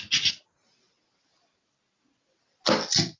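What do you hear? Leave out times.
A person sneezing.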